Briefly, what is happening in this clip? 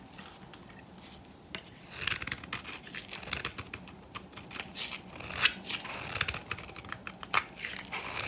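A flat knife blade shaving and scraping a dry, varnished bar of green-painted soap, giving crisp, crackly strokes in repeated bursts with short pauses between them.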